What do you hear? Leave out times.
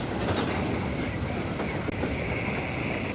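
Freight cars of a passing train rolling by close up: steel wheels clattering and clicking over the rail joints, growing gradually louder.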